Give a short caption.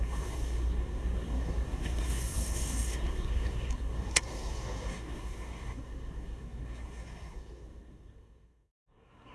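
Wind rumbling and hissing on the microphone by open water.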